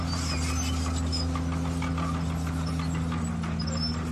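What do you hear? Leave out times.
Diesel engine of heavy earthmoving machinery running steadily.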